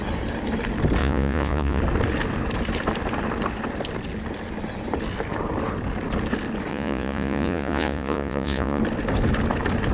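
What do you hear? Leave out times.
Lapierre GLP2 electric enduro mountain bike riding down rocky singletrack: tyres running over rocks and dirt, the bike clattering over bumps, with constant rumble of wind on the microphone.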